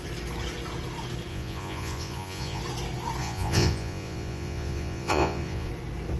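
Two sharp clanks of kitchenware, about a second and a half apart, over a steady low hum in the kitchen.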